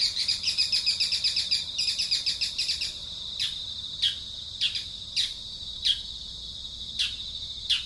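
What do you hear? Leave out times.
Steady high-pitched insect drone with birds calling over it.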